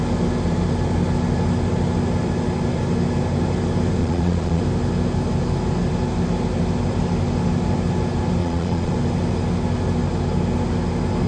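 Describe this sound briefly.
Steady low drone of a towboat's diesel engines running, unchanged throughout.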